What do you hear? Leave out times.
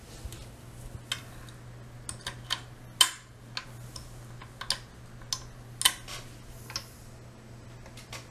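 Hand-cranked pasta machine rolling a sheet of polymer clay through at its thickest setting: irregular clicks, with a few louder clacks, over a steady low hum.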